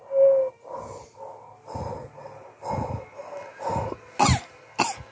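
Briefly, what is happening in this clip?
A person making mock coughing and breathing sounds: a run of short puffing breaths.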